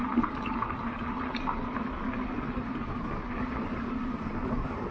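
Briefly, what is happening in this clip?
Lectric electric bike riding along a dirt and gravel trail: steady tyre and wind rumble with a constant hum, and a few sharp clicks from bumps in the path.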